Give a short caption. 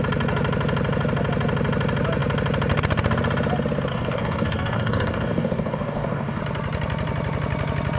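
Single-cylinder diesel engine of a Kubota walking tractor running hard under load as it hauls a cart of rice sacks, its rapid firing steady with small shifts in pitch.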